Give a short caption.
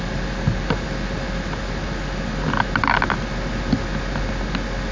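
Steady hiss and hum of an old camcorder's recording.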